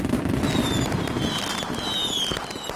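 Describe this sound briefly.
Fireworks: a dense run of sharp crackling pops with a high falling whistle repeating several times.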